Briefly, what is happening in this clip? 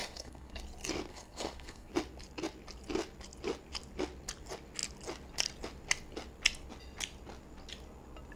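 Close-miked eating: a man chewing with his mouth full, with many sharp crunches and wet mouth clicks.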